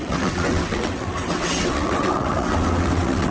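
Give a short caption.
Freight train of tank cars rolling past close by: a steady loud rumble of steel wheels on rail, with repeated clickety-clack as wheel sets cross rail joints.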